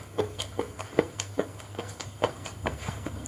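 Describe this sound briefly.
Eating by hand.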